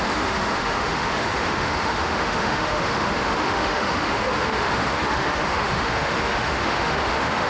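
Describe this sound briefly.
Steady city road-traffic noise: a constant wash of many vehicles with no single event standing out.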